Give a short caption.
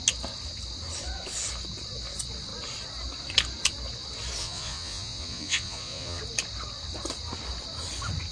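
Steady high-pitched chorus of night insects, with a few short sharp clicks from chewing and hand-eating scattered through it.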